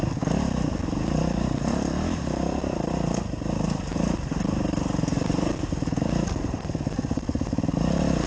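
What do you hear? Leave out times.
Dirt bike engine running hard over a rough, rocky trail, its pitch rising and falling with the throttle, with frequent knocks and rattles from the bike bouncing over rocks.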